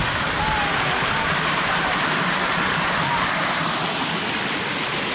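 Steady rushing of running water, with a few faint short chirps about half a second in and again near the middle.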